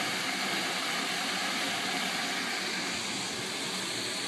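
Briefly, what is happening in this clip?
Heavy hailstorm.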